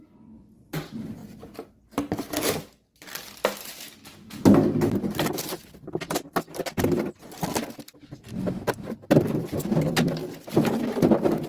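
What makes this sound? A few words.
chainsaw engine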